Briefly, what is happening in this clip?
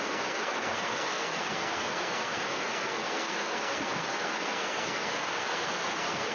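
Steady rushing of a rocky salmon stream pouring over small cascades.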